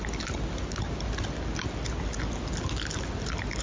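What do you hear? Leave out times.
Corgi chewing, a steady run of small sharp crunching clicks from its mouth.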